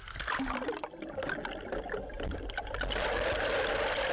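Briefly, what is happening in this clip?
Seawater splashing as a large fish is let go over the side of a boat.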